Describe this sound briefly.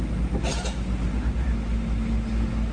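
Truck's diesel engine running steadily at raised speed, powering the hydraulics as the self-loader's rear ramps are lowered.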